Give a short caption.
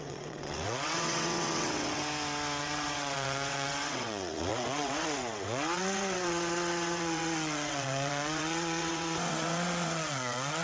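Small Stihl chainsaw cutting into a large log, its engine speed rising and falling with the load.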